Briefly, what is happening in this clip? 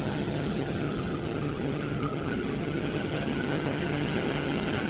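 Ocean surf washing up the beach in a steady rush, with wind rumbling on the microphone.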